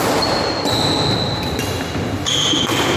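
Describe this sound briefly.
Badminton rackets striking a shuttlecock in a rally.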